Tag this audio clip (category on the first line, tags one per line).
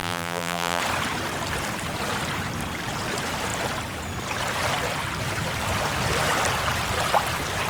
Soundscapes > Nature
ambiance
ambient
beach
coast
field-recording
nature
ocean
pier
sea
sea-shore
seaside
shore
soundscape
surf
water
wave
waves